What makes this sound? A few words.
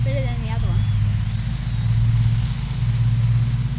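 model jet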